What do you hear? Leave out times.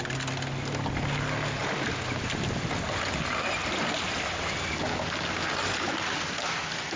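Wind buffeting the microphone over open water.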